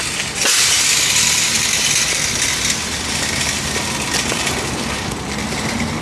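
Street traffic noise: a steady rushing hiss over a low engine hum, coming in suddenly about half a second in.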